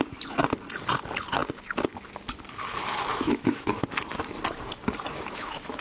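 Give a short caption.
A hollow dome of balloon-frozen ice being cracked open by hand and its frosty inner ice picked apart and bitten: dense, irregular crackling and snapping of ice.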